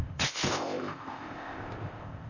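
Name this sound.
explosion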